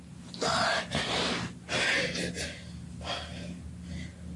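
A boy breathing hard through push-ups: a sharp gasping breath about half a second in, then softer puffed breaths.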